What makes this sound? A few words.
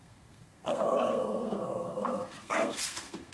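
dog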